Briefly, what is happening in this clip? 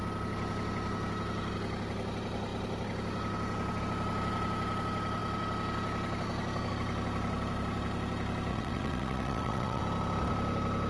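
Iseki TPC153 crawler tractor's three-cylinder diesel engine idling steadily.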